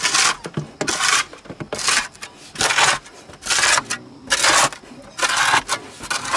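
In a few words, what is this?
hoe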